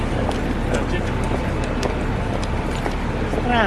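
Busy street ambience: many people talking at once over a steady rumble, with scattered clicks. One voice calls out near the end.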